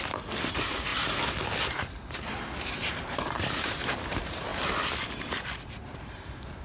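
Rustling and crinkling of a padded nylon camera bag being rummaged by hand among lenses and lens cases, with a few light knocks and clicks.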